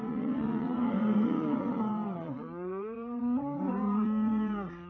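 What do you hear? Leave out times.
A herd of cattle mooing, several long calls overlapping one after another with hardly a break.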